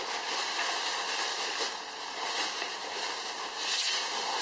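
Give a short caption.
Plastic bubble wrap being handled, rustling and crinkling.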